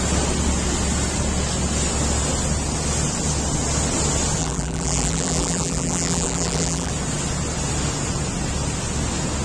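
Steady low drone of a river boat's engine under the rush of water and wind buffeting the microphone.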